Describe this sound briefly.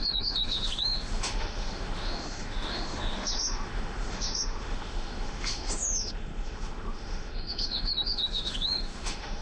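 Small birds chirping and twittering in short recurring phrases.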